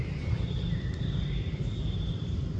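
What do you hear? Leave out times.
Outdoor background noise: a steady low rumble with faint, high chirps now and then.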